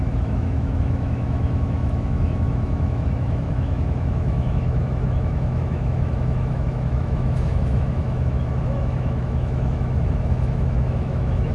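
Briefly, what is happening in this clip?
Volvo B9TL double-decker bus's 9.2-litre diesel engine running steadily under way, heard from on board with road noise, its pitch shifting only slightly.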